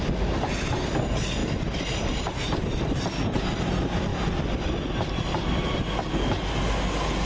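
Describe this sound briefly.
A pair of Class 323 electric multiple units pulling away and accelerating.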